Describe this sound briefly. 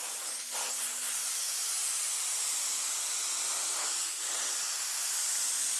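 Air spray gun hissing steadily as it sprays U-POL Raptor textured coating.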